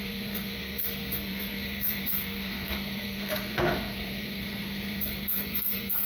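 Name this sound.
aerosol spray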